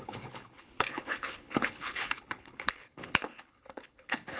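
Stiff clear plastic lure packaging being cut and pried open with a knife: irregular sharp clicks, snaps and crackling of the plastic, one snap a little past three seconds in louder than the rest.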